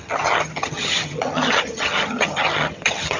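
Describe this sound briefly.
Pencil writing on notebook paper: short, faint scratching strokes.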